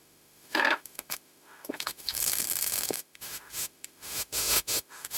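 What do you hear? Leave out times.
Aerosol can spraying lubricant onto a Master Lock No. 77 padlock in short hissing bursts.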